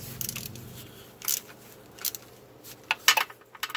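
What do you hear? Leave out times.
Ratchet on a long extension tightening starter mounting bolts.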